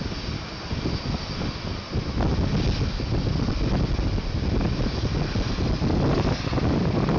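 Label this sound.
jet engine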